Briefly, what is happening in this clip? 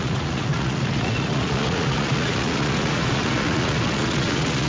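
Steady running of a Honda Win's small single-cylinder motorcycle engine, close by, amid the idling engines of many surrounding scooters and motorbikes in a traffic jam.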